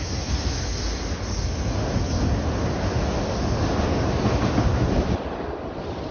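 Freight train of enclosed autorack cars rolling past: a steady rumble of steel wheels on rail. The noise eases a little over five seconds in.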